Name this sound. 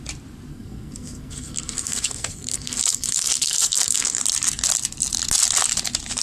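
foil wrapper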